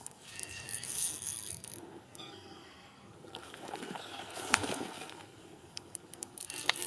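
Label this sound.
splashing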